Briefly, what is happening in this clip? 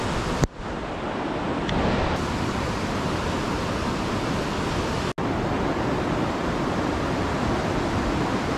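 Mountain stream rushing over rocks.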